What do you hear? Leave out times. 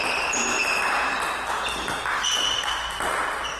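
Table tennis rallies: the celluloid-type ball clicking sharply off the bats and the table in quick back-and-forth runs, with short pauses between points.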